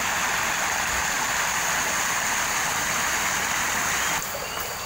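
Steady rushing of the waterfall's stream, with a faint steady high whine above it. The water noise drops away suddenly about four seconds in.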